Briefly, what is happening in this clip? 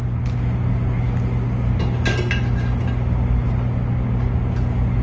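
Light metallic clinks of bolts and tools being handled on the mower engine's muffler, with three sharper clinks.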